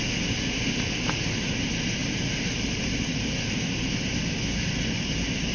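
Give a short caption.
A steady, loud machine drone with a hiss on top.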